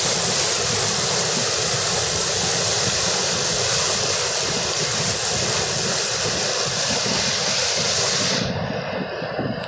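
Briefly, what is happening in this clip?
Muddy floodwater rushing down a swollen mountain river in a loud, steady torrent, with wind buffeting the microphone.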